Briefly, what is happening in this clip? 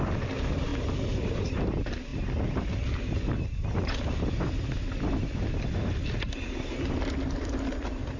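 Mountain bike, a Yeti SB130, descending a rough rocky trail: wind buffeting the microphone over the steady rush of tyres on dirt and rock, with frequent sharp knocks and rattles from the bike over rocks and roots.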